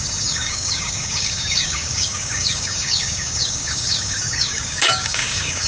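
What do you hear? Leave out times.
Insects shrill steadily and high-pitched throughout, with a few faint clicks.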